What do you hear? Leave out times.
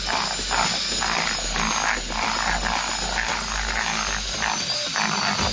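Electric hand mixer running at a steady whine, its beaters churning a crumbly chocolate cake mixture of flour and cocoa and rattling irregularly against a stainless steel bowl.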